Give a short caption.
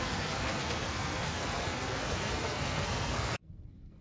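Heavy rain pouring down and floodwater rushing through a street: a dense, steady noise.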